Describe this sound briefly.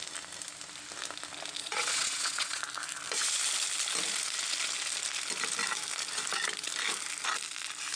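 Breakfast food sizzling in a hot frying pan.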